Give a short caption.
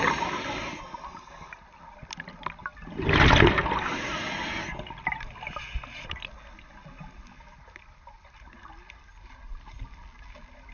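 A diver breathing through a regulator underwater.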